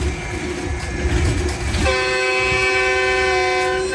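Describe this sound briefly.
GE U20C diesel-electric locomotive running, heard from the cab: a steady low engine rumble with the wheels on the rails.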